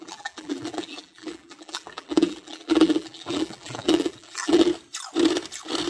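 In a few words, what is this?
ice eating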